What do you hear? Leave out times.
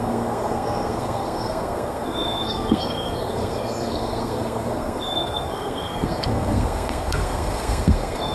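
Open-field ambience.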